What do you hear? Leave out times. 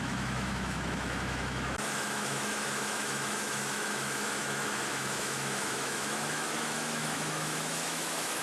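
Jet boat running through whitewater rapids: a loud, steady rush of churning water and spray over the steady hum of the boat's engine.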